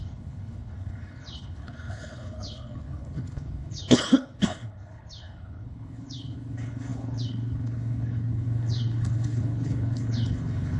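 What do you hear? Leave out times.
A small bird chirping over and over.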